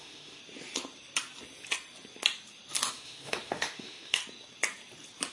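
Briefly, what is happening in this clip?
Close-miked chewing of crisp fried food.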